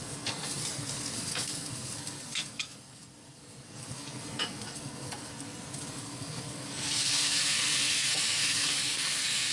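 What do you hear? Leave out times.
Garlic and onion frying in oil in a wok, with a few sharp taps of a metal spatula.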